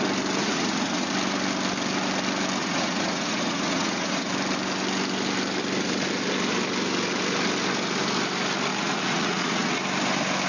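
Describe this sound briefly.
1991 Tecumseh 4 HP single-cylinder engine on a Craftsman Eager-1 push mower running at a steady speed. It runs on its own after its carburetor and fuel tank were cleaned.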